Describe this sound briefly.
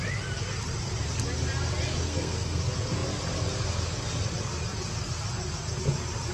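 Outdoor ambience: a steady low rumble under a continuous high, rapidly pulsing buzz, with a few short high-pitched chirps or squeaks.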